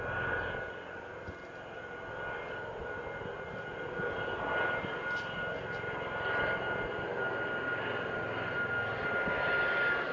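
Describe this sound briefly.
An engine's steady whine over a rushing noise that swells and eases.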